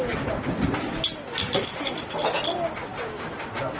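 Outdoor ambience with birds calling, including dove-like cooing, over faint background voices and small knocks.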